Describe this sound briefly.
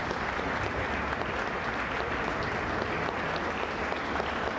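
A group of people applauding, steady unbroken clapping.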